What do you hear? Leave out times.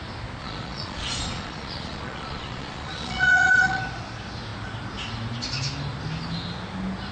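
Birds chirping and calling.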